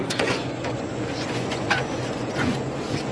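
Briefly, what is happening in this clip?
Cardboard boxes and a plastic trash bag being shifted and rummaged through in a dumpster, with scattered knocks and rustles, over a steady low hum.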